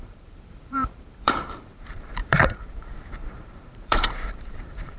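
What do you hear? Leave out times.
Shotgun shots at ducks.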